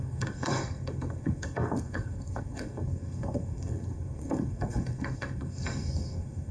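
Small metallic clicks and ticks of a flat-blade screwdriver prying at a metal cover plate on a power-seat worm-gear housing. A few sharper clicks in the first two seconds, then lighter scattered ticks.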